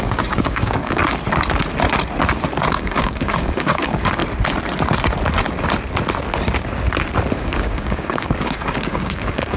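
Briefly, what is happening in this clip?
Horses walking on a gravel and dirt track.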